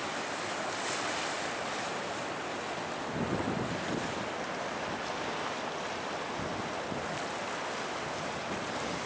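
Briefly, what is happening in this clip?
Choppy high-tide sea water splashing and washing against a stone slipway, with steady wind blowing on the microphone.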